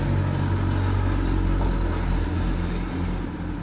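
Steady low background hum that fades slowly, with no distinct handling clicks or knocks.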